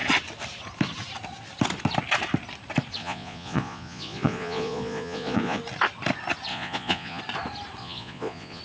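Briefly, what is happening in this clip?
Basketball dribbled on a concrete road: hard bounces at an irregular pace.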